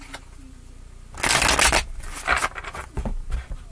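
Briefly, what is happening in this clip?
A tarot deck being shuffled by hand.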